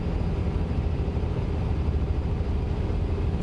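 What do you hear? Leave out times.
Robinson R44 helicopter in steady cruise flight, heard from inside the cabin: its main rotor and six-cylinder Lycoming piston engine running at a constant, loud, low pitch.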